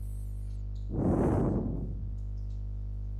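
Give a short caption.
Steady low electrical hum.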